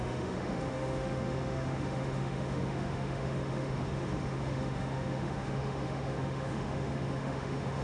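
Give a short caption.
Somboon Pattana combine harvester's engine running steadily.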